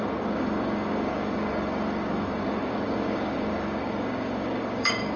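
A steady, fan-like hum in the background, and one sharp glass clink near the end as the glass graduated cylinder comes off the beaker's rim after pouring.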